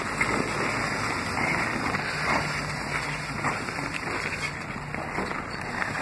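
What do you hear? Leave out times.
Ice skate blades scraping across rough outdoor rink ice: a steady scraping noise with many small clicks and crunches.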